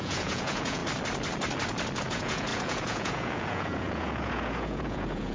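Loud wind rush on the microphone of a KTM RC 200 motorcycle ridden at highway speed. Through the first half it breaks into a fast crackle of buffeting, and a deep low rumble builds in the second half and cuts off just before the end.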